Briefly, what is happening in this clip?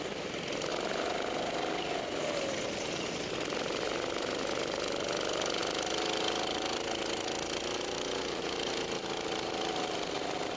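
Go-kart engine heard from on board at racing pace, its pitch rising under throttle on the straights and dropping as the driver lifts for each corner, again and again through the lap.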